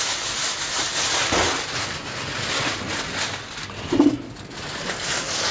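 Aluminium foil crinkling and crumpling as it is pulled and pressed over a cooking pot, an irregular crackly rustle, with a short lull a little past the middle.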